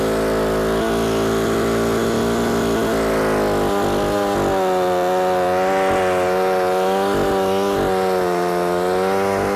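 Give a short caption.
Alpine Magnum portable stump grinder's small petrol engine running hard as its trenching wheel cuts a narrow trench through turf.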